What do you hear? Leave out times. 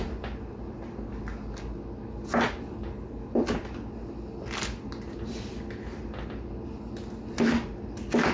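Cleaver chopping cabbage on a bamboo cutting board: single sharp knocks at irregular intervals.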